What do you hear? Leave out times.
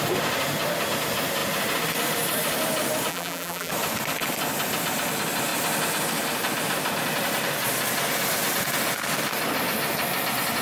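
Steady hissing outdoor background noise.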